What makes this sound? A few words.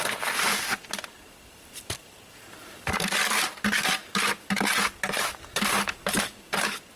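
concrete scraping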